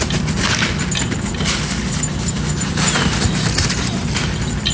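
Small dog running and bouncing on a trampoline: its paws strike the mat in quick, irregular taps and rattles.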